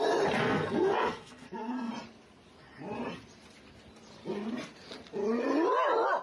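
A dog barking and whining in a run of about five pitched calls; the loudest come right at the start and near the end, the last one longer and rising then falling in pitch.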